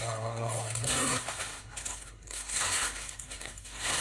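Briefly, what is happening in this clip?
Brown packing paper being crumpled and rustled in repeated bursts as it is pulled away from a box.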